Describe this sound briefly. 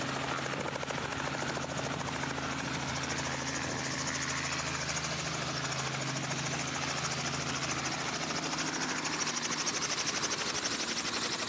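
Light helicopter running on the helipad with its engine and rotor going steadily.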